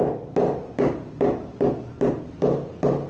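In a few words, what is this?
cricket bat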